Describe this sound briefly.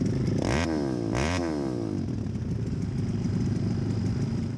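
Mini bike's single-cylinder engine, a ZS190 swapped into a Honda CT70, accelerating hard up through the gears. Its pitch climbs and drops at each shift.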